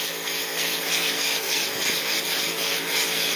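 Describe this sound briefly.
Electric pressure washer running steadily: the motor-driven pump hums under the loud hiss of a zero-degree water jet spraying onto a wet deer hide on a wooden board.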